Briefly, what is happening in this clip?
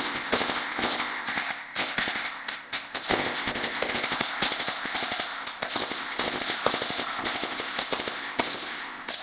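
Small-arms fire from several rifles and a light machine gun: rapid overlapping shots and bursts.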